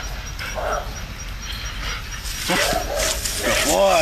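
Brindle pit bull-type dog on a leash giving a few short, high barks, starting a little past the middle, as it strains toward the decoy after being called off the bite.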